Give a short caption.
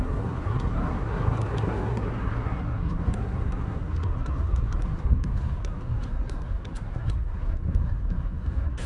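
Footsteps of someone walking on pavement, with a heavy low rumble and clicks from a handheld camera stabiliser being carried along by its top bar.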